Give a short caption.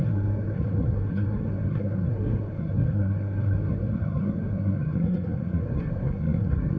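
Wind buffeting the microphone of a GoPro on a moving mountain bike, a steady loud rumble with tyre noise from the paved path underneath.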